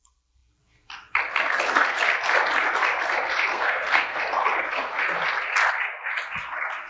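Audience applauding. It starts about half a second in, holds steady and thins out near the end.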